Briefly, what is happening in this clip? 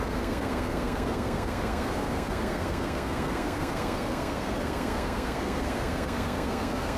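Ocean surf breaking and washing over a rocky shoreline.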